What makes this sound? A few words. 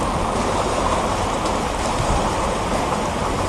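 river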